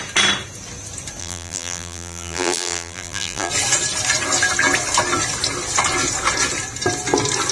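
A wooden spoon knocking against and scraping the bottom of an aluminium pot while stirring whole spices in oil. There are a few knocks near the start, a louder one about two and a half seconds in, then steady small scrapes and clicks as the stirring goes on.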